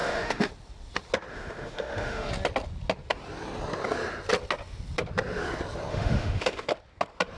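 Skateboard wheels rolling over the concrete of a skate bowl: a steady, rough rumble broken by a dozen or so sharp clicks and clacks.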